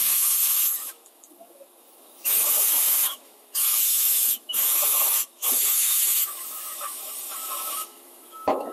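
Aerosol can of brake cleaner spraying in five short loud bursts, each under a second long, then a quieter spray lasting about a second and a half. A single sharp knock near the end.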